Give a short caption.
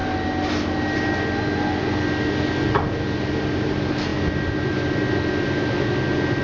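Tatra KT4 tram running, a steady drone with a constant high whine heard from inside the car.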